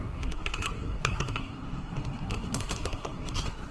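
Typing on a laptop keyboard: a quick, irregular run of key clicks, with no words over it.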